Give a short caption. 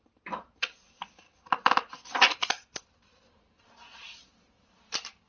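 A stiff book page being turned by hand, the paper rustling and crackling with several sharp clicks.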